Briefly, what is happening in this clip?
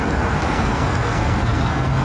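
Road traffic on a wet city street, with cars passing.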